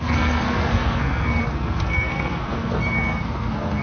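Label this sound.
truck engine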